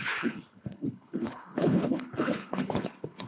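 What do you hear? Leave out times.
Marker pen rubbing over a cotton T-shirt in short strokes as it is signed, with the shirt's fabric rustling, and a few brief murmured words.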